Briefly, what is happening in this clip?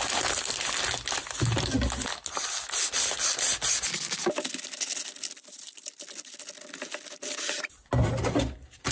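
Crinkling and rustling of bagel packaging as the bagel sandwich is handled.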